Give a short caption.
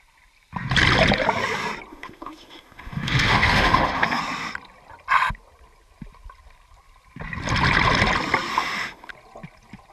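Scuba diver's exhaled breath bubbling out of the regulator underwater.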